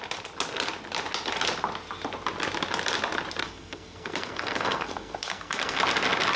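Frozen blueberries shaken from a plastic bag into plastic Tupperware containers, making a dense, irregular run of small hard clicks as the berries land, with the bag crinkling.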